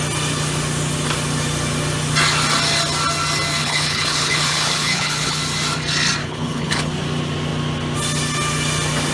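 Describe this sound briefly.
Sawmill saws cutting teak wood.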